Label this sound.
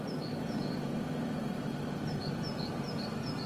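dog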